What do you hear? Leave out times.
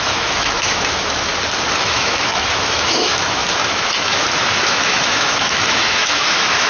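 Steady rain falling, heard from under a roof, a constant even hiss.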